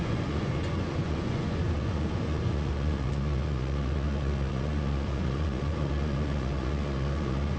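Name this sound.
bus engine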